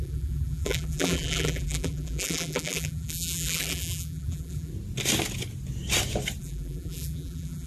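Scattered crinkling rustles and sharp clicks of something being handled, loudest about a second in and again around two and a half seconds in, over a steady low hum.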